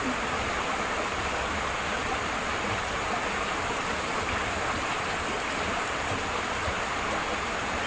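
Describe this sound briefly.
Steady rushing of a forest stream flowing.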